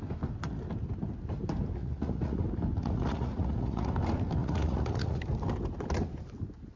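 Car driving slowly across a swinging suspension bridge, its tyres rumbling over the deck with scattered knocks and clatters from the planks and hangers. The rumble drops away near the end.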